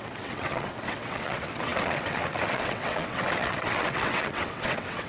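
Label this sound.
rustling sack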